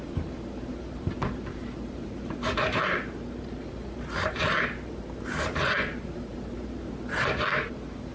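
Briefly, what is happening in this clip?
Kitchen knife cutting tomatoes on a plastic cutting board.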